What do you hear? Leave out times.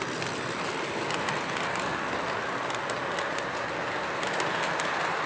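Lionel model freight train rolling past on its track.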